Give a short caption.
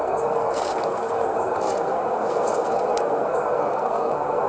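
Light taps and clicks of birds pecking at seed on a hollow wooden stump.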